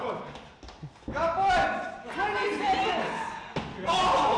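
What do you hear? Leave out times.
Several people shouting and calling out encouragement, with a few sharp thuds of boxing gloves landing during a sparring round.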